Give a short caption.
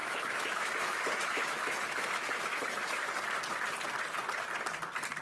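Audience applauding.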